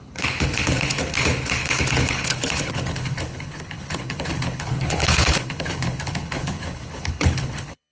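Typewriter keys clacking in an irregular run of sharp strikes, with a dense burst of clatter just after five seconds. The clacking stops shortly before the end.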